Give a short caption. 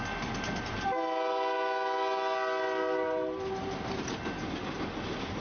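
Diesel freight locomotive's multi-chime air horn blowing the grade-crossing signal.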